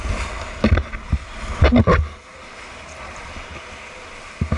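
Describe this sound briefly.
Wind buffeting the microphone of a kitesurfer's wide-angle action camera.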